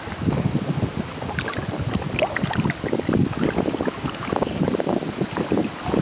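Sea kayak being paddled across open water: paddle blades dipping and splashing alongside the hull, under wind gusting on the microphone.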